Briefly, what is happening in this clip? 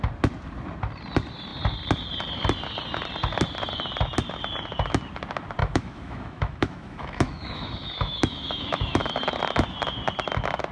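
Aerial fireworks display.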